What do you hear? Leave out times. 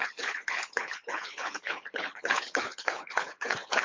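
Studio audience applauding.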